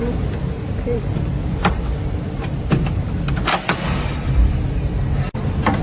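Quick-lock handle on an LED display cabinet being pushed home by hand, giving several sharp plastic-and-metal clicks, two of them close together and loudest, over a steady low background hum.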